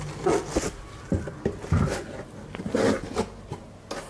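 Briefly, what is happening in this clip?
Clear plastic packing bag crinkling and rustling as a small kitchen appliance is lifted out of a cardboard box and unwrapped.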